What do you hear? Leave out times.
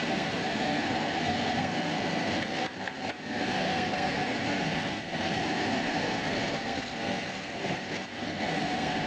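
Propane furnace burner and its electric air blower running with a steady, even roar, with a few brief dips in level.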